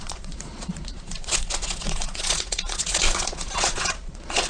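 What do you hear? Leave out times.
Foil wrapper of a 2019-20 Panini NBA Hoops trading card pack crinkling and tearing as it is opened by hand.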